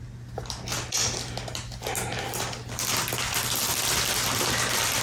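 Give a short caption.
Small plastic zip bags of diamond-painting drills being handled and shuffled.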